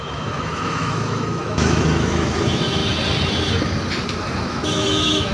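Street traffic noise with passing vehicles, growing suddenly louder about one and a half seconds in, and a vehicle horn sounding briefly about four and a half seconds in.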